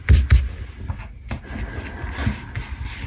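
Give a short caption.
Hands rubbing and smoothing glued paper down onto an index card, a faint dry scraping of skin on paper.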